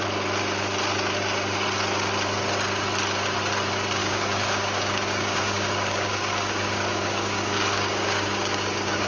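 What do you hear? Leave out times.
Milling machine running steadily, its spindle motor giving an even hum, while a spot drill spots hole positions in an aluminium block.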